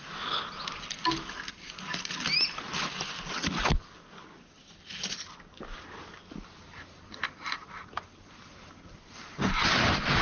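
Close handling noise: scattered faint rustles and clicks, one sharp, loud impact about four seconds in, then near silence, and a burst of rustling near the end.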